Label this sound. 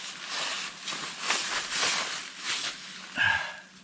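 tent fabric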